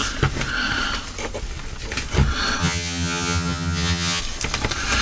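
Plastic case of an Atari 410 cassette program recorder being handled and pulled apart on a bench: scattered light clicks and knocks of plastic, the loudest about halfway through.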